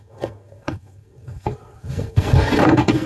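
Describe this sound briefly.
Irregular knocks, scrapes and rustling as hands work the plastic fittings, hoses and metal fixing bracket of a kitchen mixer tap under the sink.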